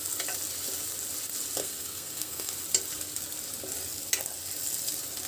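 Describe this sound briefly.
Chopped onion sizzling in hot oil in a kadhai as a steel spoon stirs it, with scattered clicks and scrapes of the spoon against the pan. The sizzle grows gradually quieter.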